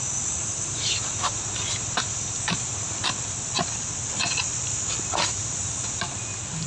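A garden hoe chopping into dry, clumpy soil: a series of about nine sharp strikes, irregularly spaced half a second to a second apart. Under them runs a steady high drone of insects.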